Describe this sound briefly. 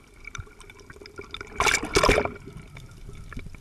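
Underwater sound of a rubber-band speargun firing.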